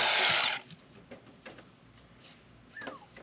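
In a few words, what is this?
drill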